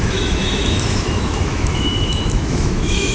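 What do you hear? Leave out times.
Steady rumble of street traffic, with a few short high-pitched vehicle horn toots.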